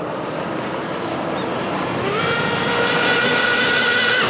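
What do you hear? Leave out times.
Brushless electric motor of a Genesis Offshore RC catamaran, running on a 6S pack, whining at a high steady pitch as the boat runs at speed.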